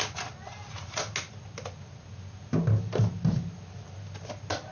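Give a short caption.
A few sharp clicks and knocks from a plastic food-container lid being handled and snapped shut.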